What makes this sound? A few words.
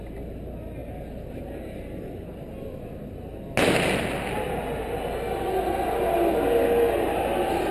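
starter pistol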